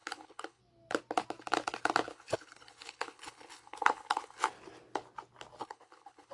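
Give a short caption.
Hand-made shampoo-and-salt slime being stirred and handled with a utensil in a container: irregular clicks, scrapes and crinkly handling noises that come in several bursts.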